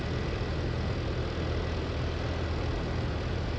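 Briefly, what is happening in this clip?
A quad ATV's engine running steadily under way on a gravel road, heard close up from the machine, with a broad rushing noise from the chain-link drag it tows over the gravel.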